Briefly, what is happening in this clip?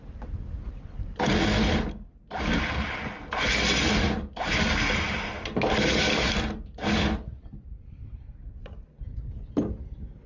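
Metal clinks and knocks of a wrench and loose parts as an anchor windlass's top cap and drum are taken off.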